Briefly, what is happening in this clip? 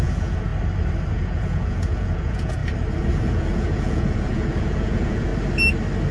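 The 2006 Ford F-350's 6.0-litre turbo-diesel V8 idling steadily with a low, even rumble, heard from inside the cab.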